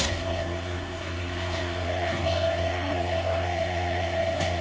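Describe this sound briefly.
Thermoforming machine running through its cycle.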